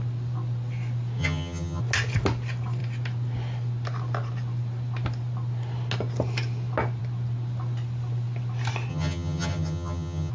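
Hand tools clicking and scraping against a Stihl MS180C chainsaw's housing while it is being taken apart, with a few sharper metal clicks, the loudest about two seconds in and another about six and a half seconds in. A steady low hum runs underneath.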